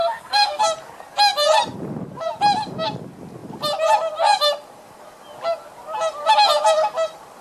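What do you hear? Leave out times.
A flock of whooper swans calling.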